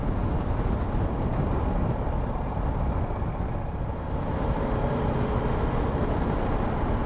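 BMW G310 GS single-cylinder motorcycle riding at a steady cruise: the engine running under a steady rush of wind and road noise.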